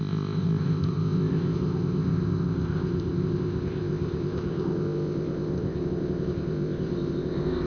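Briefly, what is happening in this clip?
Boat motor running steadily.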